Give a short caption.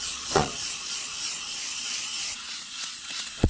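Coffee beans being roasted in a hand-held wire-mesh roaster over a gas flame, rattling and rubbing against the mesh in a quick, steady back-and-forth shaking rhythm.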